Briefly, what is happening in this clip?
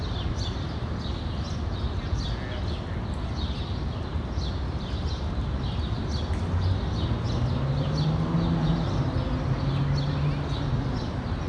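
Outdoor park ambience: small birds chirping over and over above a steady low rumble of distant city traffic.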